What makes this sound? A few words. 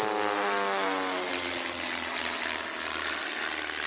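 propeller aircraft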